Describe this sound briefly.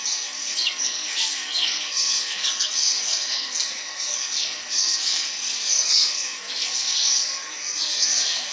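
A chorus of many small birds chirping and twittering without pause, dense overlapping short high calls.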